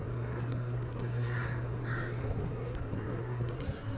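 Two short, harsh bird calls about half a second apart, faint in the background, over a steady low hum.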